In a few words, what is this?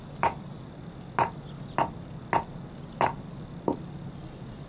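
knife chopping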